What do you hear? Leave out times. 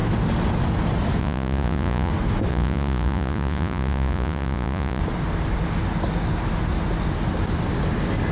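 Diesel locomotive engine running with a steady low rumble as a Y class shunter moves slowly through the station yard.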